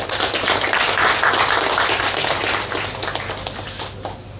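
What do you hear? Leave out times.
Audience applauding.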